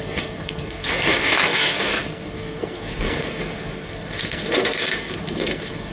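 Bamboo steamer tiers and a woven bamboo lid being set on a pot and adjusted by hand: light wooden knocks and scrapes, with a longer brushing scrape about a second in.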